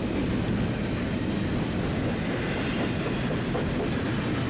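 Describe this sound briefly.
Double-stack container cars of a CSX intermodal freight train rolling past at steady speed: a continuous loud rumble with the clatter of the wheels on the rails.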